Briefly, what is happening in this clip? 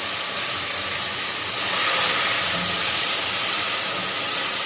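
Water just poured onto hot oil and fried onions in a cooking pot, sizzling and hissing steadily.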